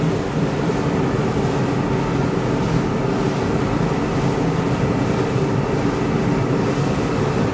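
A 57-foot center-console powerboat's four outboard engines running steadily at speed, with wind and water rushing past the hull.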